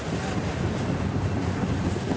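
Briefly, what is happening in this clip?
Double-stack container train cars passing close by at speed: a steady, loud rush and rumble of wheels on the rails.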